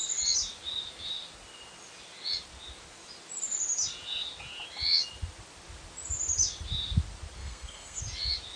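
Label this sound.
songbird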